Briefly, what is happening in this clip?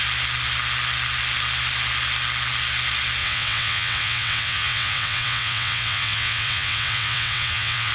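Beechcraft BE33 Bonanza/Debonair's piston engine and propeller running steadily in flight, heard under a dense rush of wind on a camera mounted under the wing.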